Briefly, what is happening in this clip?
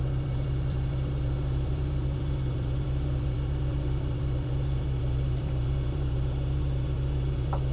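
Motor boat's engine running steadily.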